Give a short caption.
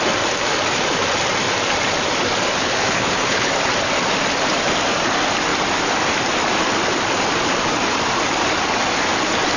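Creek water rushing steadily over a rocky riffle.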